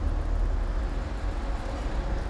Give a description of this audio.
Neon light from the café des artistes, it was a bit too high so microphones arent as close as I wanted them to be, I will go back there with a boom pole. PCM-M10, internal microphones.